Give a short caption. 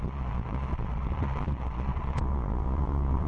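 Exhaust of a Mercedes SL55 AMG's supercharged 5.4-litre V8, resonator deleted, heard right at the tailpipe while driving.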